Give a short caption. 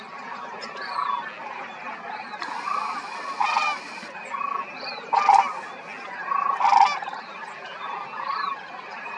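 A flock of sandhill cranes calling.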